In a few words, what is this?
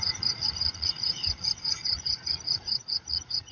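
insect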